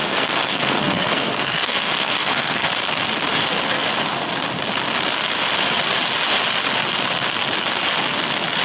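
Steady rain falling, an even hiss that swells and eases every few seconds.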